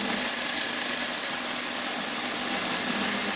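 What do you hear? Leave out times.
Giddings & Lewis PT1800 CNC horizontal boring mill running a program, its spindle turning at about 1,500 rpm: a steady hiss with machine noise underneath.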